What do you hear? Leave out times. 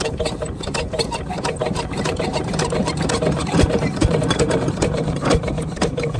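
Single-cylinder stationary diesel pump-set engine being hand-cranked at its flywheel.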